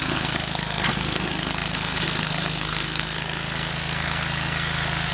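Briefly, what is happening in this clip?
Engine of a 1978 Wheel Horse C-101 garden tractor running steadily under load while the tractor pushes wet snow with its front plow blade.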